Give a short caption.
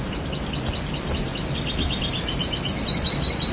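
Caged mixto, a canary-hybrid finch, singing long twittering phrases of fast trills and falling whistled notes, sung clean.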